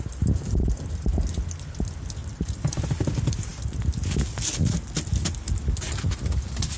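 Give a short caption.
Wind rumbling unevenly on the microphone, with scattered irregular ticks and clicks throughout.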